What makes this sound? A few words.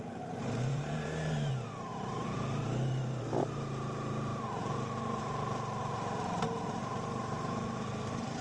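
quad bike engine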